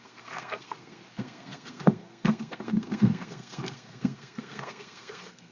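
Handling noise: irregular rustles, scrapes and knocks as a newspaper papier-mâché piñata shell is turned over and moved, the loudest knock a little over one and a half seconds in.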